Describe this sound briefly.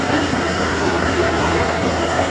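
Borewell drilling rig running steadily while drilling, a constant heavy engine din, as muddy water and slurry flush up out of the bore around the drill pipe.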